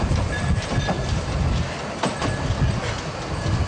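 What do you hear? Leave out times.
Vale of Rheidol narrow-gauge train running, heard from a coach window.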